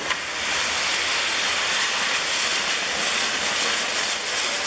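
Ground-firework gerbs (fountain jets) burning with a loud, steady hiss and scattered crackles, the driving jets of a Maltese ground-firework wheel.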